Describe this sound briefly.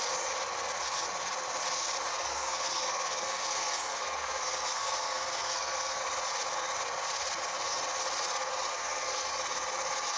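Film projector running: a steady whirring hiss with a faint hum, unbroken throughout.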